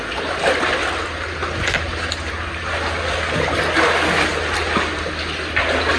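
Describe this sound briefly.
Shallow water sloshing and splashing under steps wading through a flooded tunnel.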